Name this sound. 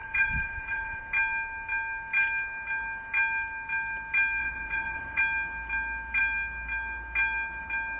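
crossing bell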